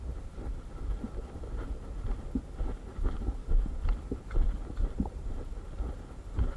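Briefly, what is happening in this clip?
Walking footsteps on a dry leaf-littered forest trail, an uneven patter of steps and leaf rustles, with low thumps and rumble from the handheld camera jolting with each stride.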